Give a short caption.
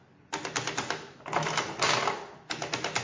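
Sundstrand mechanical adding machine being worked by its hand crank, pull after pull.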